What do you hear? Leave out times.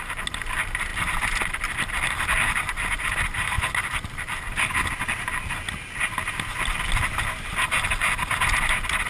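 Mountain bike ridden over a dirt singletrack trail, heard onboard: a steady rush of tyre and trail noise with frequent sharp clicks and rattles as the bike hits bumps.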